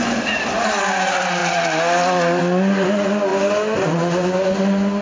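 VW Polo R5 rally car's turbocharged four-cylinder engine running hard through a tight bend, its note wavering slightly, with a brief break about four seconds in. The sound cuts off suddenly just before the end.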